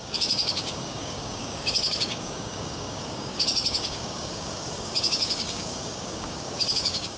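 Treeshrew (Tupaia) calling: five short, high trills made of rapid pulses, about one every one and a half seconds, over a steady faint hiss.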